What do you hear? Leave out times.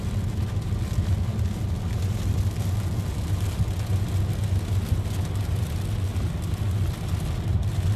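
Inside a car driving at speed through heavy rain: steady low road and tyre rumble, with rain hitting the windshield and body.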